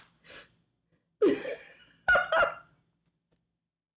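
A woman laughing: a few soft breathy bursts, then a louder laugh about one and a half seconds in, ending in two sharp bursts.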